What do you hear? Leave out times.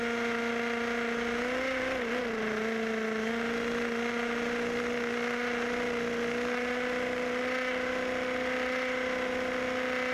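HPI Baja 5B SS RC buggy's small two-stroke petrol engine running steadily at high revs while the car drives along, its pitch creeping slightly upward.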